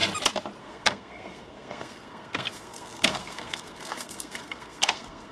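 Footsteps on gravel, with a few separate sharp knocks and scrapes as camping gear, including a woven fabric trash bin, is lifted and set down.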